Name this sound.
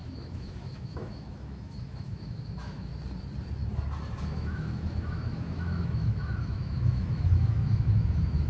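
insect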